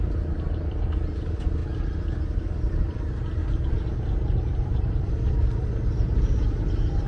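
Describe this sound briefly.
A riverboat's engine running steadily under way, a continuous low, even drone heard from on board.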